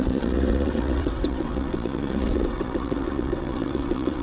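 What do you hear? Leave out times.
Dirt bike engine running while riding a gravel trail, its pitch rising and falling with the throttle, with rattling clatter from the ride over loose stones.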